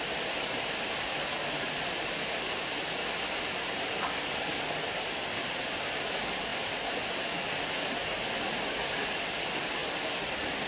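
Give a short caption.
Water pouring over a small weir and splashing into the pool of a stone-walled channel: a steady rushing splash that does not change.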